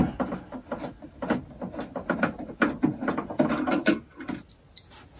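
Short hand screwdriver turning out screws from a treadmill's plastic console cover: irregular small clicks and scrapes of the tool against the screws and plastic, fainter near the end.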